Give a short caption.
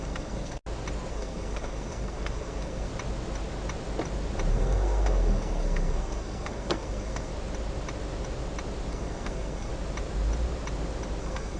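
A car's turn-signal indicator ticking steadily inside the stationary car's cabin, over a low steady hum.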